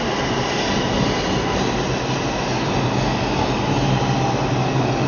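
New York City subway train moving along the far track of the station: steady noise of the cars running on the rails.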